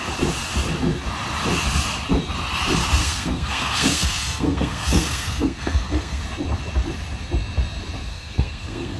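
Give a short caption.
Narrow-gauge steam locomotive getting under way with steam blowing from low at the cylinders.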